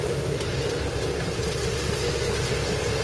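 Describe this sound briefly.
Tracked excavator's diesel engine running steadily under load while working a bogged machine out of deep mud.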